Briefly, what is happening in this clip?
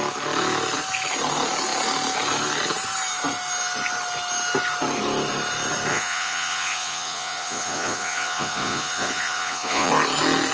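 Electric hand mixer running with a steady motor whine as its beaters work through thick cream in a plastic basin.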